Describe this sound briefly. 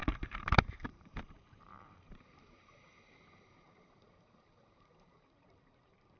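Muffled underwater sound through a camera housing on a scuba dive.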